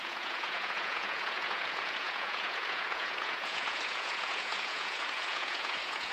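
Studio audience applauding, a dense, steady clapping that eases off slightly near the end.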